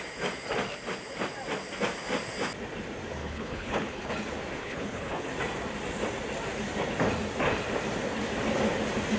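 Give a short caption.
Narrow-gauge steam locomotive "Plettenberg" working: a quick, steady beat of exhaust chuffs.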